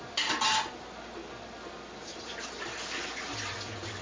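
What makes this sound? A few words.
boiling water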